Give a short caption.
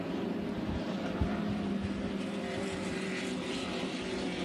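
Racing engines of 1.5-litre-class hydroplanes running at full speed on the course, a steady high-revving drone whose pitch wavers slightly.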